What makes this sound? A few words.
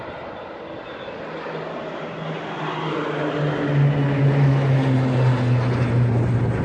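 aircraft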